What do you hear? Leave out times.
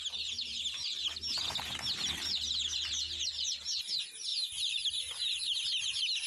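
A brood of day-old Giriraja and Palakkad Nadan chicks peeping non-stop in a dense chorus of short, high cheeps.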